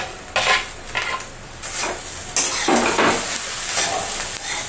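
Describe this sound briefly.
A metal spatula stirs and scrapes through semolina pulao with scrambled egg in a metal wok over a gas flame, in repeated scraping strokes, while the food sizzles lightly.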